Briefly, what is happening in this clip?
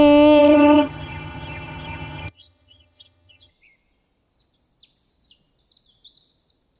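A boy's chanting voice holds the last long note of a Quran recitation.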